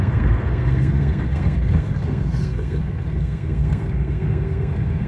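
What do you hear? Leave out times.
Steady low engine and road rumble heard from inside a moving car's cabin.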